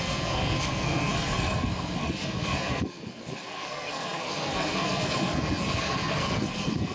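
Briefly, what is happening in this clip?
Turbine noise from a parked Lockheed C-130 Hercules: a loud, steady whine and rumble.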